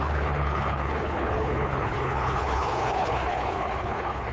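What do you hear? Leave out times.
Diesel semi-trucks passing on a highway: a deep engine drone under tyre and road rush.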